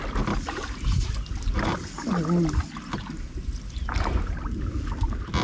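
Water lapping against the hull of a small fishing boat, with a few light knocks against the boat.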